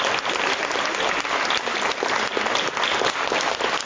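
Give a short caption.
Audience applauding: many people clapping at a steady level.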